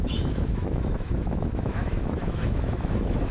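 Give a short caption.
Wind rush on the microphone and road noise from riding a motorbike or scooter through city traffic, a dense steady rumble.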